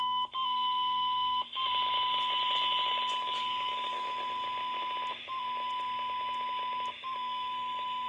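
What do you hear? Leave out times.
A 1 kHz test tone is played through the Belfone BF-TD910UV radio's speaker, demodulated from an FM signal generator.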